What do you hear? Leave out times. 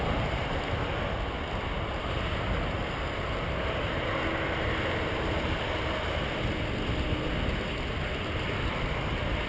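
Steady rush of wind on the microphone, mixed with tyres rolling over a rough gravel path.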